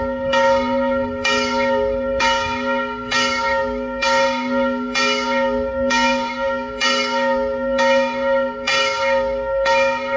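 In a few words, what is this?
church bell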